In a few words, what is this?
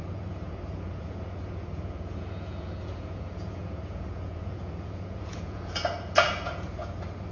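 metal clinks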